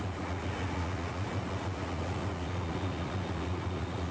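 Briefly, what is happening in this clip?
Loud, steady low machine hum with a few steady overtones, from motor-driven food-stand equipment running without a break.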